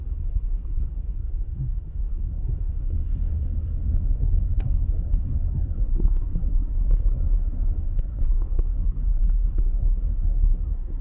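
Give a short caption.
Steady low rumble of a car driving along a street, engine and tyre noise heard from inside the car.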